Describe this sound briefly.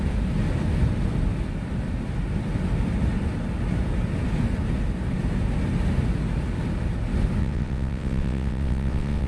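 A car driving at highway speed, heard from inside the cabin: a steady low road and wind noise.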